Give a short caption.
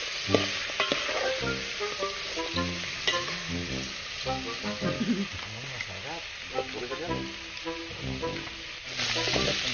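Field frog meat sizzling as it fries in a metal pot over a wood fire, stirred with a spoon that scrapes and knocks against the pot.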